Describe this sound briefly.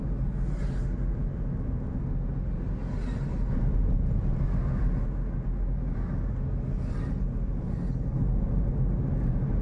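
Steady engine and road-tyre rumble of a car driving along a road.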